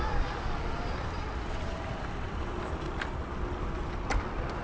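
Riding noise from a VanMoof S3 electric bike in motion: steady low wind rumble on the microphone and tyres rolling, with a few sharp clicks in the second half.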